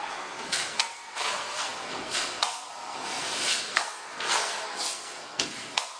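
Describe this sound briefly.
Drywall taping knife scraping joint compound off a metal mud pan and spreading it across drywall, in irregular strokes with a few sharp clicks of the knife on the pan.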